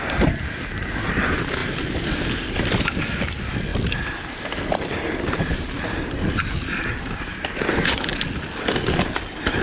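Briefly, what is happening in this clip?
Electric mountain bike descending dirt singletrack: wind buffeting the microphone over the rumble of tyres on dirt, with the frame and chain rattling and knocking over bumps.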